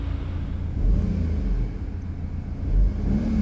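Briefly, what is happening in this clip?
The 2021 VW Golf 8 R's 2.0-litre turbocharged four-cylinder engine is heard through its quad exhaust while the car stands still. It runs at a steady idle.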